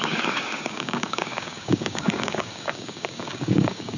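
Scattered light taps and clicks with a few dull knocks, and one sharper knock near the end, from handling a landed musky in a landing net against the side of the boat.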